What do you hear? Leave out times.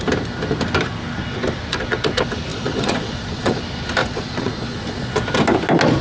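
Plastic clicks, taps and knocks of a car trunk-lid trim panel and its clips being handled and pressed back into place, irregular throughout.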